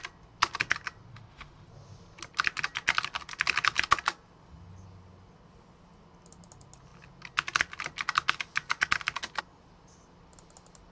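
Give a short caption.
Typing on a computer keyboard.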